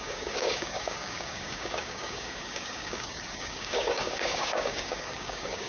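Light clicks and taps of 3D-printed PLA plastic parts being handled and set down on a wooden floor, with a busier run of them about four seconds in.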